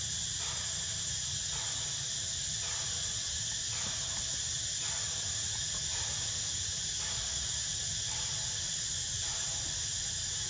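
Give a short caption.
A loud, steady chorus of insects droning at a high pitch.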